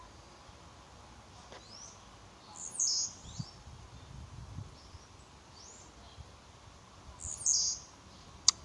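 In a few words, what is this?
grassquit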